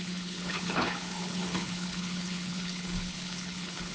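Shrimp frying in hot oil in a pan, a steady sizzle over a constant low hum, with a light click about a second in.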